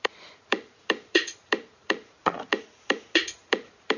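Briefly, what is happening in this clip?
Novation Circuit groovebox playing a simple drum machine pattern.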